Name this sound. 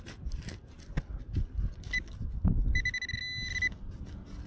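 pinpointer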